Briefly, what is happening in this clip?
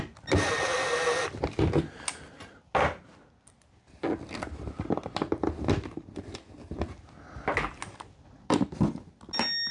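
Office chair bolts being started by hand through the back bracket into the seat: scattered clicks and knocks of metal bolts and hard plastic parts.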